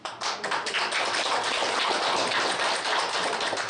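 A roomful of people applauding: many hands clapping in a dense patter that starts about a quarter second in and thins out near the end.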